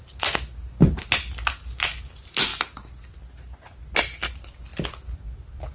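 Thin clear plastic crinkling as it is handled by hand, a string of sharp crackles at irregular intervals.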